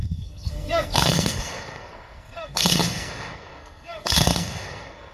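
Three volleys of rifle fire about a second and a half apart. Each is a sharp crack followed by a fading echo, typical of a ceremonial funeral gun salute.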